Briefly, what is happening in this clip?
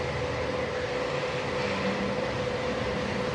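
Electric model train running past on layout track: a steady rumble of wheels on rail with a constant motor hum.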